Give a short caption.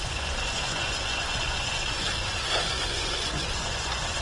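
Wood lathe running with a turning gouge cutting the outside of a claret ash bowl blank: a steady hiss of cutting over a low hum, with a few brief breaks.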